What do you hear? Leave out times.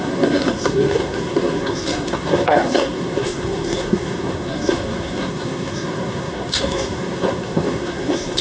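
Close-up eating sounds.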